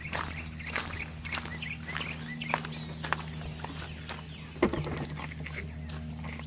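Insects singing in a steady high chorus, with irregular crunching footsteps on gravel and grass.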